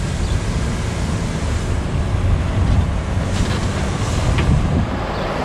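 Wind buffeting the microphone: a steady, uneven low rumble, with two faint ticks around three and a half and four and a half seconds in.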